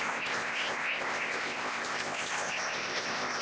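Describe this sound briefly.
Crowd in a badminton hall applauding steadily, the applause that follows a won rally.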